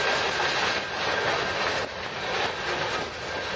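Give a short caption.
Leslie RS5T five-chime horn on Norfolk Southern's lead locomotive, blowing for a crossing. First a medium blast.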